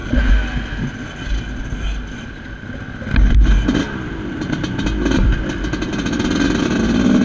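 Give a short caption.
1989 Yamaha YZ250WR's 250cc two-stroke single engine running as the dirt bike is ridden along a gravel trail, the revs rising and falling. Low wind rumble on the microphone.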